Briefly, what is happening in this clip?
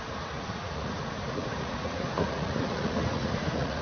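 Steam tramway train rolling past close by, its coaches' wheels running on the rails with a steady rumble.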